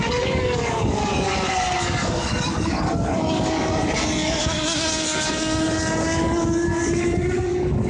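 Turismo Carretera race car engines running at speed around the circuit: a steady, loud drone of several engines whose pitch slowly slides down and back up as the cars move around the track.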